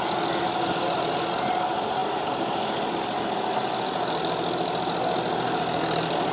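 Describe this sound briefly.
John Deere 5045D tractor's three-cylinder diesel engine running steadily under load, pulling a rotary tiller through wet mud on cage wheels.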